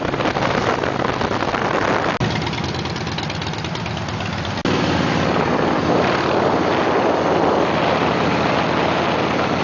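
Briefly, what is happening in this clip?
Motorcycle riding at road speed: heavy wind rush on the microphone over the engine's steady drone.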